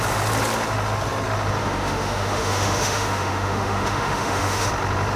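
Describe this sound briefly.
Dacia Duster's engine running at low speed as the car drives along a muddy, puddled track, with tyre noise.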